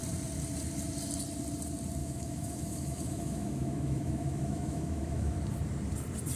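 Car driving slowly on a wet road, heard from inside the cabin: a steady low rumble of engine and tyres with a faint steady hum and a light hiss, and a few small clicks near the end.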